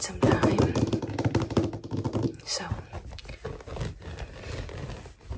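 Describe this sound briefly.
Unintelligible whispering and soft mouth sounds, mixed with scattered light knocks, thuds and rustling of cloth and handling as she shifts around on a shaggy rug.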